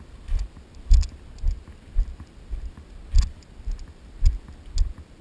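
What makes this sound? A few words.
footsteps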